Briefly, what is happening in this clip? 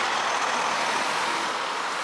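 Road traffic noise: a vehicle going by out of sight, its tyre and engine sound a steady hiss that slowly fades.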